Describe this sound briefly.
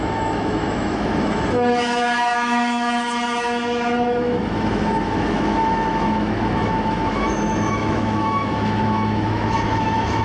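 M62 diesel locomotive with a train of tank wagons approaching and running through.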